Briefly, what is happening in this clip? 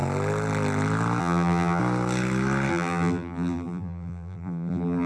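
Polaris RZR Pro XP side-by-side's turbocharged twin-cylinder engine revving hard, its pitch climbing and dropping over and over as the driver works the throttle at racing speed.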